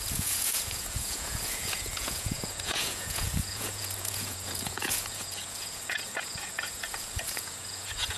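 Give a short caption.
Insects chirring steadily in a high, pulsing drone, with scattered clicks and rustles of hands digging potatoes out of soil and straw mulch.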